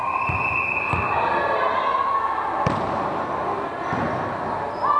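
A volleyball bounced on a wooden gym floor, a thud about every 0.7 s. Then a steady referee's whistle for about a second, and a single sharp slap of the ball being served near the middle. Voices echo in the hall behind, and a shout of players' voices comes near the end.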